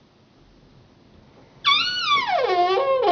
Soundscapes > Indoors
Creaking wooden door v01
Wooden room door creaks when closing